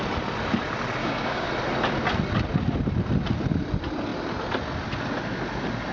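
Small narrow-gauge steam locomotive running slowly, a steady mechanical noise with a few scattered clanks.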